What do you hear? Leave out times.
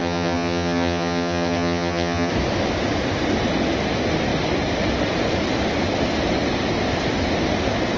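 Whitewater rapids of a small waterfall pouring over and between rocks: a steady, even rush of fast-flowing water that holds at one level throughout.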